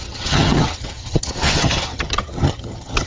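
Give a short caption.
Close-miked biting and chewing of chunks of freezer frost: dense, continuous squeaky crunching.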